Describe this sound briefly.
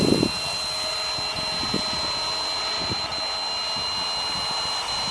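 Radio-controlled scale MD 530 helicopter flying with a water bucket slung beneath, its rotor and motor giving a steady whine.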